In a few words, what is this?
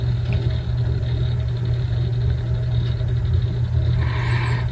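room tone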